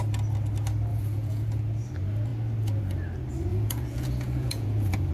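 Small sharp plastic clicks and taps as the multi-pin LVDS video cable connector is handled and pushed into its socket on the TV panel's board, over a steady low hum that shifts in pitch about two seconds in.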